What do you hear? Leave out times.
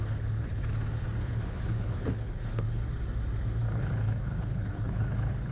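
Outboard motor on a small Carolina Skiff running steadily underway, driving the boat at a constant speed with a steady low drone.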